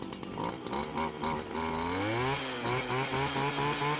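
Stihl FS230 brush cutter's 40.2 cc two-stroke engine running just after a cold start, given gentle throttle while the fuel comes up evenly. The revs climb about halfway through, then hold higher with a pulsing in loudness about three times a second.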